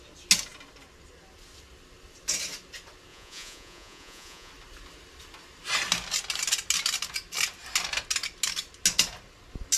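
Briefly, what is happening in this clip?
Metal kitchen tongs clinking and scraping against a cooking pot and hard crab shells as crabs are handled in the pot, in uneven bursts of clatter.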